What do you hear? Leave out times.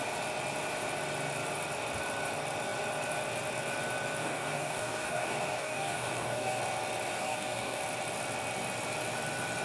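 Belt-driven dough roller (dough sheeter) running steadily as dough is fed through its rollers: a constant motor hum with several steady tones.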